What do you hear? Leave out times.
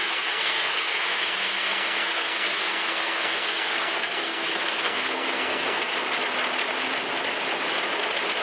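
Gravel pouring from a raised tipper truck bed onto a heap: a loud, steady rushing hiss like heavy rain, over a steady engine hum.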